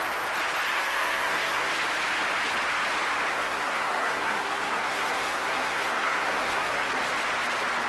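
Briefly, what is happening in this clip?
A vehicle's engine running under a loud, steady rushing noise of travel.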